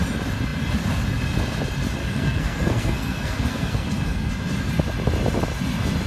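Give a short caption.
Container train's flat wagons rolling past on the rails: a steady low rumble of steel wheels on track, with scattered short knocks as the cars go by.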